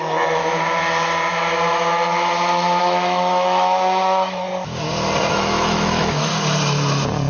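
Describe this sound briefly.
Rally car engine at high revs, accelerating hard through a bend and changing gear, its note climbing and dropping at each shift, with several abrupt jumps in the sound.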